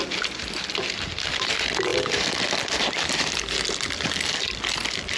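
Paper wrapper crinkling as crushed piloncillo (panocha) is shaken out of it, with small pieces dropping into a steel pot of water to dissolve into syrup. Many small rustles and clicks, busiest in the middle.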